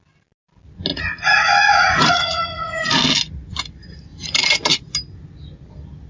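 A rooster crowing once: a single drawn-out call that drops slightly in pitch at its end, followed about a second later by a short harsh rasp.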